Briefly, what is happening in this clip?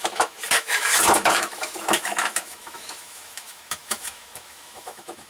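Handling noises of a clear plastic set square being picked up and laid on a fabric piece.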